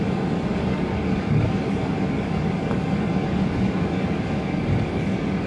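Steady cabin rumble of a Boeing 737-900ER taxiing, its engines and airframe making a constant low drone, with one short thump about a second in.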